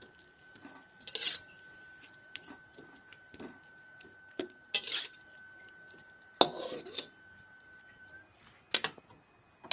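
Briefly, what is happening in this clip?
Metal spatula scraping and knocking against a wok while stir-frying sardines in chilli sambal, with sharp clicks scattered through the first two-thirds.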